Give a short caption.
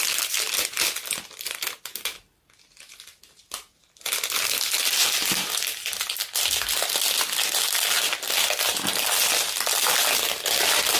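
Plastic packaging crinkling and crackling as it is handled and pulled open.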